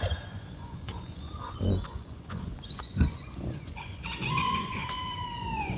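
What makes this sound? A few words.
frying pan; pig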